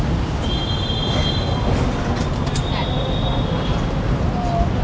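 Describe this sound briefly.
City street traffic: a steady low rumble of engines and tyres.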